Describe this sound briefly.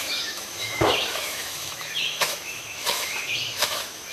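Hands and a small hand tool scratching and scraping in loose soil, digging a hole to plant an onion seedling.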